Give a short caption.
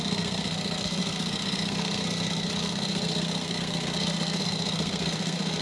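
Small 3.5 hp two-stroke outboard motor running steadily at a low idle in a test tub, its propeller churning the water.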